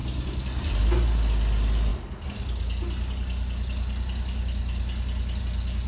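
1936 Chevrolet truck's straight-six engine running. It grows louder for about a second, drops back sharply, then settles into a steady idle with a light rapid ticking.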